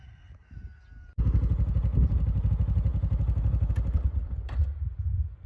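An engine running loudly with a rapid, even pulse, cutting in abruptly about a second in and stopping shortly before the end.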